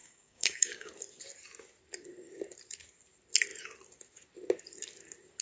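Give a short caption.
Slate chips being crunched between the teeth close to the microphone.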